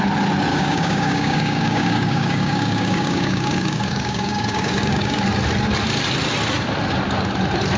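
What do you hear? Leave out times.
Motorcycle engine running steadily as the bike circles the wall of death.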